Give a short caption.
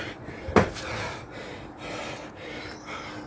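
A man breathing hard and gasping from exertion while doing burpees, with a few thumps of hands and feet landing on patio paving.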